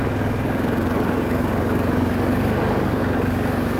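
Honda ATV engine running steadily at a constant speed under load while it tows a loaded cart up a steep gravel hill.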